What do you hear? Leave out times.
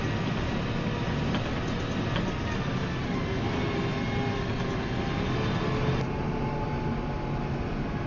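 Kubota M7060 tractor's four-cylinder diesel running steadily under load while pushing snow, heard from inside the cab, with the cab's blower fan hissing over it.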